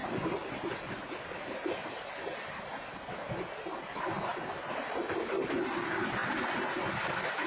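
Freight train of coal hopper cars rolling past: a steady rumble and hiss of steel wheels on the rails, with a quick run of clattering knocks growing louder in the second half.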